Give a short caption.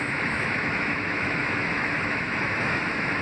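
Kawasaki-built R160B subway car with Siemens propulsion running at steady speed, heard inside the car: an even rushing of wheels on rail with a faint steady hum underneath.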